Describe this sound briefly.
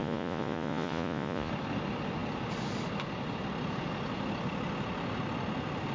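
Engine running steadily.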